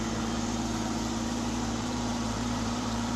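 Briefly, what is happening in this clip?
Kubota WG750 three-cylinder gas engine of a Prochem Apex carpet-cleaning extractor running at a constant speed, driving the vacuum, heat and pressure pump; a loud, steady hum with no change in pitch.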